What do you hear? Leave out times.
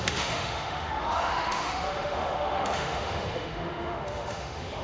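Badminton rally in an echoing sports hall: rackets strike the shuttlecock in a series of sharp hits, with brief high squeaks from shoes on the court floor.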